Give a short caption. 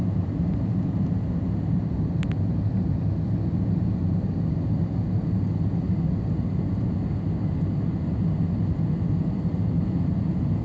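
Steady, loud cabin noise of an airliner in flight: its jet engines and the rushing airflow, heard from a window seat while the plane descends on approach.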